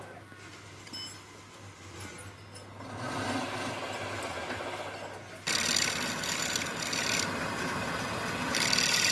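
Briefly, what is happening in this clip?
Wood lathe spinning a wooden bowl while a hand-held steel scraper cuts its inside face.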